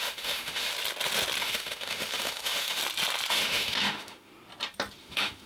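Thin clear plastic bag crinkling as hands unwrap a lanyard from it, then a few sharp clicks near the end.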